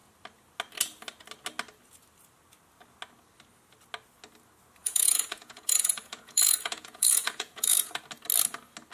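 Socket ratchet on an extension clicking as it tightens an exhaust bracket bolt, the nut held with a wrench. A few light ticks at first, then from about halfway steady ratcheting in repeated strokes, about two a second.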